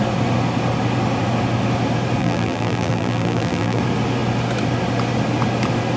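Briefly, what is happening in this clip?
Thick masala gravy cooking in a stainless steel pan over a steady low hum, with a few faint ticks.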